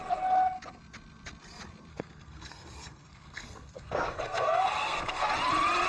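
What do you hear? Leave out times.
Axial Yeti XL RC truck's electric motor and drivetrain whining up close, the pitch rising and falling with the throttle.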